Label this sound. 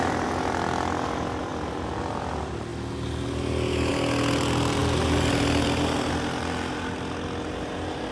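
go-kart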